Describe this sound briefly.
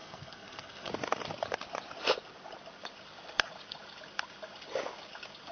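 Water trickling and sloshing as a dog wades in a shallow garden pond.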